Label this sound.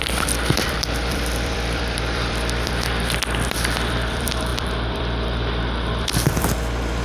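handling noise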